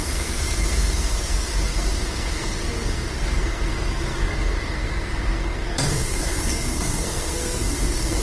Hortus Botanicus, Leiden.
Hisses and drops of the moisturising system in the Hortus Leiden.
Zoom H2 recorder with SP-TFB-2 binaural microphones.
30 July 2011, 15:25